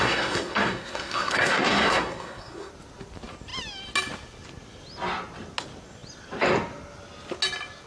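A heavy pine log being pried over the side of a trailer: two loud knocking, scraping crashes of wood in the first two seconds as it tips and drops to the ground. These are followed by a few sharper single knocks.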